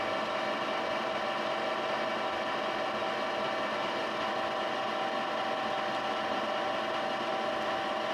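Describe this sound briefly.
Electric shaft mixer running steadily, its blade stirring pigment powder into boiled linseed oil in a metal pail: a constant motor whine made of several held tones over a mechanical hiss.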